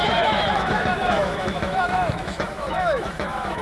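Outdoor football-ground background: faint, distant voices shouting on the pitch over a steady outdoor noise.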